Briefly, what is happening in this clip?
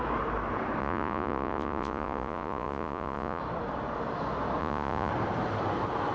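Steady road traffic noise from passing cars.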